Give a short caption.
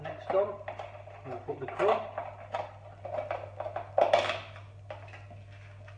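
Kitchen items being handled on a work surface.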